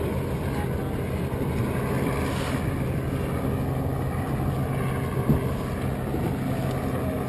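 The tender's motorboat engine running at a steady hum, with wind buffeting the microphone. A single sharp knock comes about five and a half seconds in.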